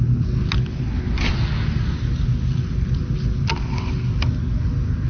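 A steady, high-pitched insect chorus of crickets, with a few sharp clicks from the baitcasting rod and reel being handled. The loudest click comes about three seconds in.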